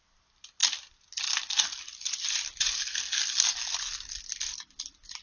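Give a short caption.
Knife cutting and scraping along a power cable's plastic outer sheath as it is stripped.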